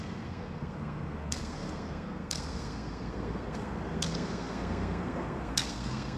echoes under Krieau U-Bahn station, Vienna
testing the reverberation of the concrete space under the Krieau U-Bahn station